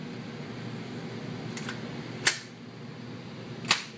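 Metal clacks of an AR-15 rifle's action being worked to clear a jam: a couple of faint clicks, then two sharp clacks about a second and a half apart.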